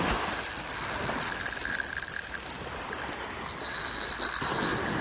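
Spinning reel being cranked to bring in line on a hooked fish, over the wash of surf and wind on the microphone.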